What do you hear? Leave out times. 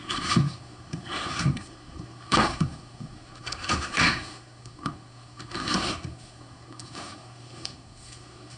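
A kitchen knife chopping through a crumbly Lush bubble bar on a wooden cutting board.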